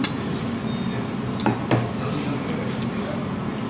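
Three sharp clinks of tableware (cutlery and glasses against plates and bowls), one near the start and two close together near the middle, over a steady low background noise.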